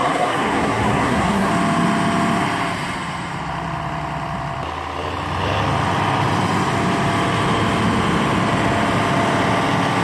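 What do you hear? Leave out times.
Diesel tractor engines working hard under load as a John Deere tractor stuck in mud is towed free on a tow line.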